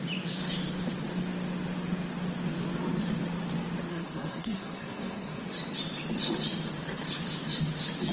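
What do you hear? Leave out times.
Insects droning at one steady high pitch in a mangrove forest, with a few scattered light clicks and knocks.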